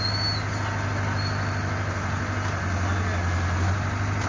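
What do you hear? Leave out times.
Backhoe loader's diesel engine running steadily while the backhoe arm digs soil, its note swelling slightly a few times as the arm works, with a few faint clanks.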